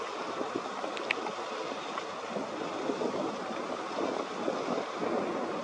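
Wind rushing and gusting over the camera's microphone, an uneven rumbling noise.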